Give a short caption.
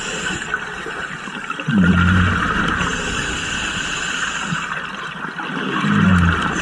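Underwater breathing of a compressor (hookah) diver through a regulator.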